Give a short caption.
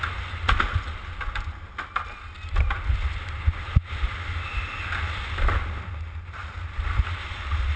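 Downhill mountain bike ridden fast over cobbles and ramps, heard from a camera mounted on its handlebars: wind rushing over the microphone, with frequent knocks and rattles from the bike.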